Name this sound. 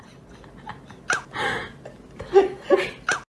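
laughter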